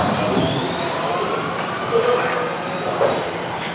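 Several electric RC cars racing on an indoor carpet track, their motors whining up and down in pitch as they accelerate and brake. A sharp knock comes just after the start, and two softer knocks follow later.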